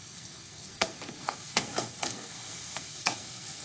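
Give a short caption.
Fried rice (rice, roast pork and egg) frying in a frying pan over a gas flame.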